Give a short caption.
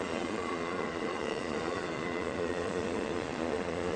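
CSX double-stack container freight cars rolling past close by: a steady, loud noise of steel wheels running on rail, with a thin high squeal from the wheels coming and going.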